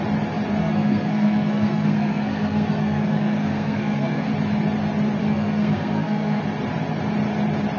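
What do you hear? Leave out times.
Electric intercity passenger train running at steady speed, heard from on board at its rear: a constant electrical hum over even running noise, with no change in speed or pitch.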